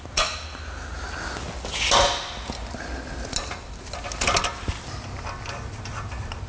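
Breaker bar and 7/8-inch socket working an oxygen sensor loose from the top of the catalytic converter: a few sharp metallic clicks and knocks, the loudest about two seconds in with a brief ring, over a steady low hum.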